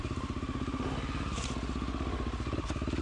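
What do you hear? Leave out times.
Off-road trail motorcycle engine running under load, its revs rising and falling again and again as it rides over rough ground.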